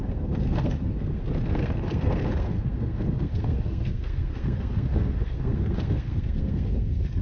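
Wind rushing over an action camera's microphone during a mountain bike ride, with steady low rumble and frequent small knocks and rattles from the bike over rough trail.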